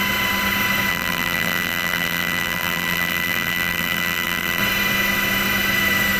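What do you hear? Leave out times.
Aircraft turbine engines and rotors running steadily inside the cockpit, a constant high whine over a deeper drone.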